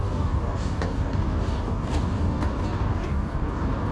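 Steady low rumble of wind buffeting the camera microphone, with a few light clicks as the rod and fishing line are handled.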